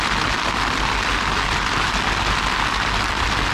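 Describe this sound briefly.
Rain falling steadily on the fabric of a Zephyros 1 one-person tent, heard from inside the tent.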